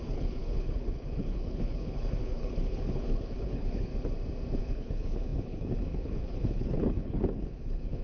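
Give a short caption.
Motorcycle engine running on the road with wind rushing past, heard from the rider's seat.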